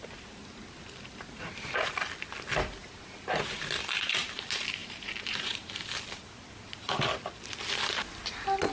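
Plastic cheese wrapping crinkling and crackling in irregular bursts as it is handled and crumpled, with a spoon scraping soft cheese. A sharp clink with a brief ring near the end.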